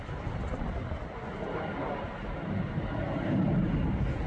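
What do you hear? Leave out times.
Jet noise from a British Airways Airbus A320-family airliner climbing away overhead, a loud steady rumble that swells and eases, with gusty storm wind buffeting the microphone.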